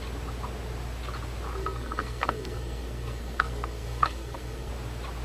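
A handful of faint, scattered clicks and taps from a magnetic-tip screwdriver and small steel screws against a South Bend Condor spinning reel as the fiddly screws are worked back in, over a steady low hum.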